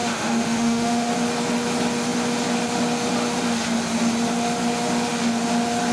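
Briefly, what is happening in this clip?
Small petrol engine driving a grass and forage chopper, running steadily with a hum and a rushing whirr from the cutter.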